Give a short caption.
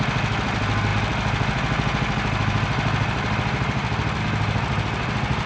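Woodland Mills HM126 portable band sawmill's gas engine running steadily at an even speed, with a couple of faint clicks.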